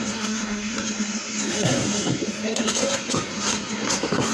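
Rustling and light clicks of a cardboard takeout box being handled as food is picked out of it, starting about two seconds in, over a steady low hum.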